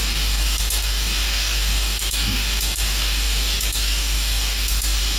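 Computer mouse clicking: short, sharp clicks at irregular intervals, roughly one or two a second, over a faint steady low hum.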